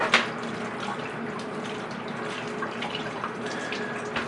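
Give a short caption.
Steady background hum with a few sharp clicks and knocks of things being handled.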